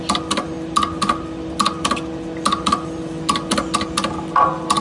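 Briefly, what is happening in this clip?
Keys of a retro typewriter-style calculator with round keycaps being pressed one after another, each press a sharp click, often in quick pairs, as a list of numbers is added up.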